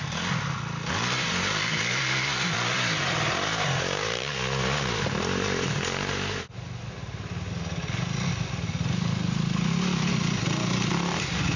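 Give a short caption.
Enduro dirt bike engines revving hard as the bikes are ridden along a rough trail, the engine note rising and falling with the throttle.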